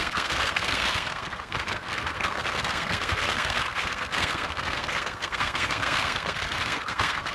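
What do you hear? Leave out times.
Wind rushing over and buffeting the microphone of a motorcycle at motorway speed: a steady, loud hiss with constant crackling, the engine and tyres buried underneath.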